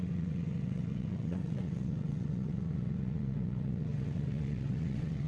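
Motorcycle engine running steadily at an even cruising speed, heard from the rider's seat.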